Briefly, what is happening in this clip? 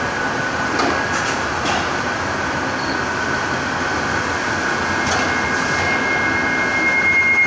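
Ae 8/14 11801 electric locomotive rolling slowly past.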